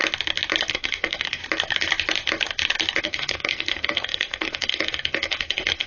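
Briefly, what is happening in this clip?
Nemui 60% custom mechanical keyboard with a brass plate, lubed and filmed JWK Alpaca linear switches and GMK keycaps being typed on: fast, continuous keystrokes that begin a moment in.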